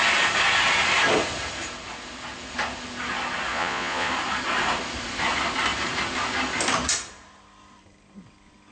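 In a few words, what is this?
rifle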